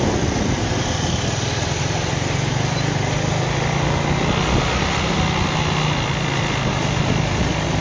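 Motorbike on the move: a steady low engine hum under wind and road noise, with city traffic around. A short high-pitched beep about seven and a half seconds in.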